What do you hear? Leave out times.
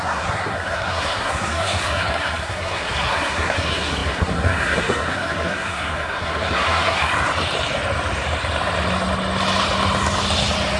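Freeway traffic passing, vehicle after vehicle, the tyre and engine noise swelling and fading with each pass-by over a steady road hum.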